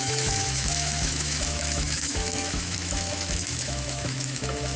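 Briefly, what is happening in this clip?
Semolina batter sizzling on a hot oiled grill pan as a steel spoon spreads it out, the hiss easing slightly over time.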